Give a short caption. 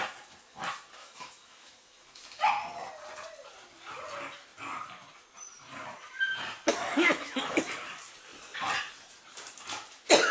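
Several young dogs play-fighting, barking and yipping in short, irregular outbursts that overlap one another.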